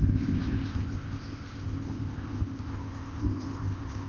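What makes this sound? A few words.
engine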